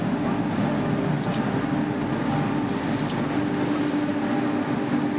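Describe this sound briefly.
Electric locomotive and its passenger coaches running slowly past: a steady hum and rumble.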